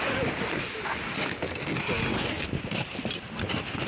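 Footsteps on glacier ice: a string of irregular steps, with scuffing and rustle from a camera carried by the walker.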